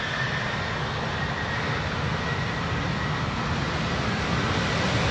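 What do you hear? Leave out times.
Airbus A330-200's twin Pratt & Whitney PW4000 turbofans spooling up to takeoff thrust with a rising whine.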